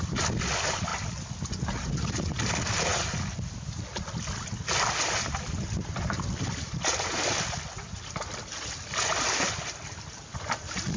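Muddy water bailed out of a shallow ditch with a plastic bucket: a splash and pour about every two seconds as the bucket is scooped and tipped, over a steady rumble of wind on the microphone.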